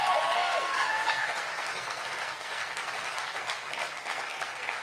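Live audience applauding, with whoops and cheers over the clapping for the first second and a half. The clapping slowly dies down.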